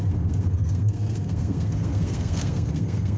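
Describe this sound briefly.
Inside a vehicle driving on a dirt forest road: a steady low engine and tyre rumble, with scattered small knocks and rattles from the rough surface.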